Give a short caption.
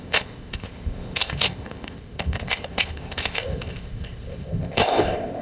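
Semi-automatic pistol shots at steel targets.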